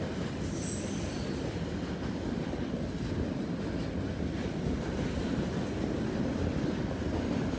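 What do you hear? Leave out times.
Freight train of tank wagons rolling past: a steady, loud rumble of wheels on the rails.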